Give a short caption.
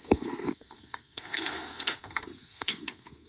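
Handling noise from a phone being moved about.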